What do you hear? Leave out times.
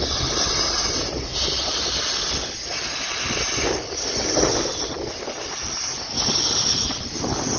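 Steam hissing in repeated uneven gusts from the cylinders of the 15-inch-gauge steam locomotive River Mite as it moves slowly.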